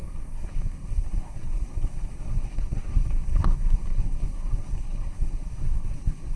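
Wind buffeting a helmet-mounted camera's microphone as a bicycle rolls down a loose gravel track, a steady low rumble with tyre crunch. A sharp knock from the bike about three and a half seconds in, with a couple of fainter knocks around it.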